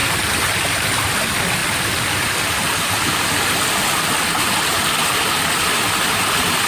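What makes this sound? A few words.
stream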